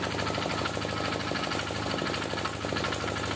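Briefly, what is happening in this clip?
A small 4 hp diesel engine running with a rapid knocking beat while it drives a 22 hp Eicher diesel engine round through a V-belt, cranking the bigger engine to get it started.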